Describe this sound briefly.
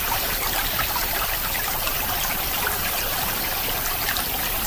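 Steady, even rushing noise like a trickling stream, unchanging throughout.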